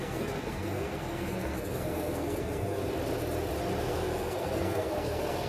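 A car engine running steadily under load, turning a second engine over through a coupled axle shaft and gearbox; the driven engine has little compression and has not started yet.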